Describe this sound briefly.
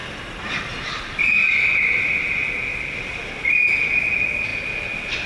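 Ice hockey referee's whistle blowing two long, steady blasts in a row to stop play after a scramble at the goal mouth. A few faint clicks of sticks and skates on the ice come just before.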